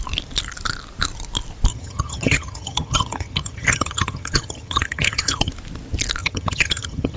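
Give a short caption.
Close-miked chewing of a dense, fudgy wagashi (Japanese-style flower sweet): many short mouth clicks and smacks in an irregular rhythm.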